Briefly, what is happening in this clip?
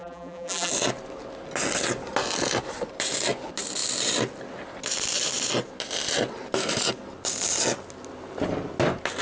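Electric arc welding on steel: after a quieter stretch with a faint steady hum.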